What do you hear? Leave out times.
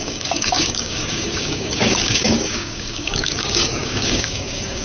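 Hands squishing and swishing wet grain in water in a plastic colander, with scattered splashes and drips.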